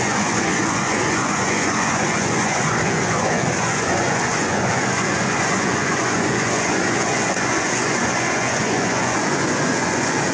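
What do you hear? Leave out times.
Propane shrink-wrap heat gun running, a loud steady hiss of the torch blowing hot air onto polyethylene shrink film with no let-up.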